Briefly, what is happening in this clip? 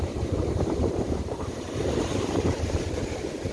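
Strong, gusty wind buffeting the microphone over surf breaking on a sandy beach, a continuous rushing roar that swells and eases from moment to moment.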